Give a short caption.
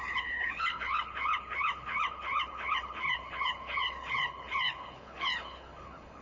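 Seagull calling: a few drawn-out wailing notes.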